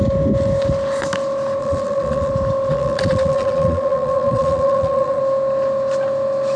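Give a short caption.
A steady mid-pitched hum.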